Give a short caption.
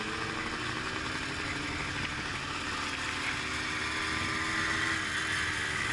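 Motorcycle engine accelerating through the gears.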